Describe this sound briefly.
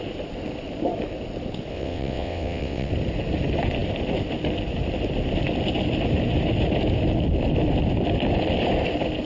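Mountain bike riding fast down a dirt trail, heard from a helmet-mounted camera.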